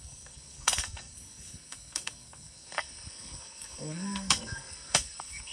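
Several light metallic clicks and knocks from the handles and hinge of an aluminium hot sandwich maker being worked on a camp gas stove. About three and a half seconds in comes a short, low voiced sound.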